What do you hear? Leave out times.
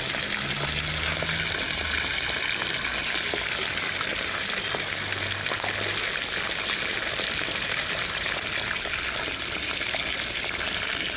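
A steady rushing hiss, like running water, holding at an even level throughout.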